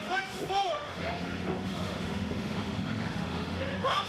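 A man's raised voice for about the first second, followed by a steady low hum.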